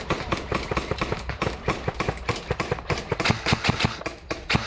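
Dry leaves and twigs crackling and snapping underfoot and against the body as a person pushes through brush, an irregular run of sharp clicks that comes thickest near the end.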